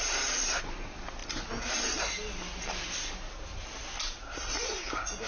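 Close-up eating sounds: grilled meat being bitten and pulled off a bamboo skewer, then chewed, in several short wet bursts with a few sharp clicks between them.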